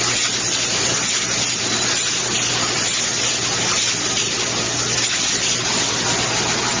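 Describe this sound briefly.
Automatic steel wire mesh welding machine running: a steady loud rushing, hissing noise over a low hum.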